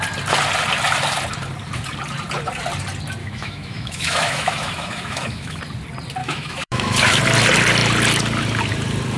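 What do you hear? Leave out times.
Water sloshing and splashing in a stainless steel bowl as hands wash raw chicken.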